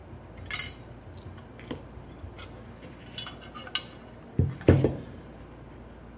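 Metal parts of a Stirling engine kit clicking and clinking as they are handled, with a short ringing clink about a second in. About five seconds in, the metal frame piece is knocked down twice on the padded bench, the loudest sounds.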